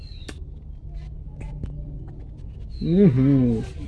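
A man chewing a grape, with scattered small clicks of chewing, then about three seconds in a drawn-out 'hmm' whose pitch rises and falls as he judges the taste. A few short, high, falling bird chirps sound, one near the start and one just before the 'hmm'.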